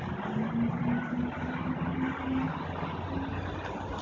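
An engine's steady low hum with a slightly wavering pitch. It comes in just after the start and fades a little before the end, over an even background hiss.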